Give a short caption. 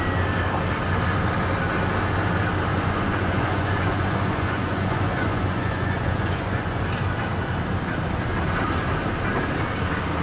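Steady engine and road noise of a car heard from inside its cabin while it drives along, an even low drone with no change in speed.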